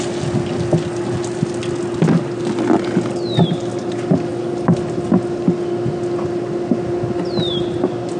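Scattered short taps and knocks from handling a canvas sneaker and stepping up onto a diving board in it, the two loudest about two and four and a half seconds in, over a steady low hum. A short falling chirp sounds twice.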